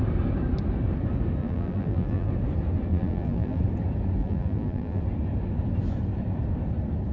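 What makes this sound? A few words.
boat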